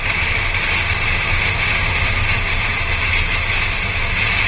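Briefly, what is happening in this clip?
Car pulling away from a traffic light and speeding up, picked up by a camera on the hood.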